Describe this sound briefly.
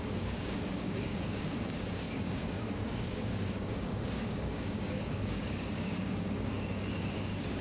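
Hong Kong public light bus (minibus) driving through a road tunnel at about 50 km/h, heard from inside the cabin.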